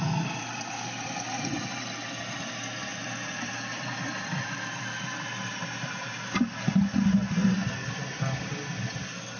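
Water running in a toilet tank with a newly installed fill valve, a steady hiss as the tank refills. A sharp knock about six and a half seconds in is followed by a brief low gurgle.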